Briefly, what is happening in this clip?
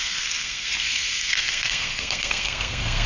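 Suzuki Vitara SUV engine running and revving as the vehicle pulls away through mud and shallow water.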